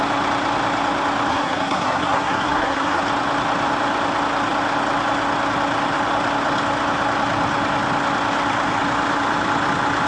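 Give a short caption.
Ford 4600 tractor's three-cylinder engine running steadily at a constant speed, driving a tubewell water pump, with the rush of water pouring from the pump's outlet pipe into a concrete tank.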